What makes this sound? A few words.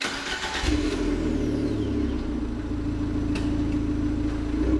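car engine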